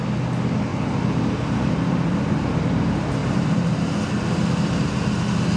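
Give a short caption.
Fire apparatus diesel engines running steadily.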